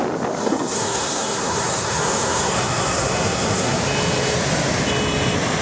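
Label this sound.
jet engine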